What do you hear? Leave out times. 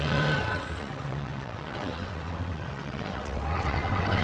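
Congested road traffic heard at close range.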